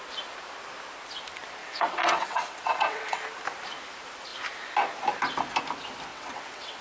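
Metal clicks and clinks of a T-handle socket wrench and other hand tools against a round baler's steel side panel as the roller bearing housing bolts are tightened. The sound comes in two short bursts, about one and a half seconds in and again about four and a half seconds in.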